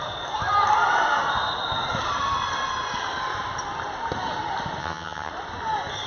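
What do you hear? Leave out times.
Volleyball rally sounds in a large gym.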